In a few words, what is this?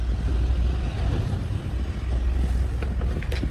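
grinding machine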